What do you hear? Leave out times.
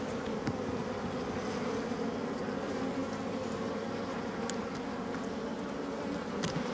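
A colony of wild bees buzzing steadily around their opened nest as the comb is cut out.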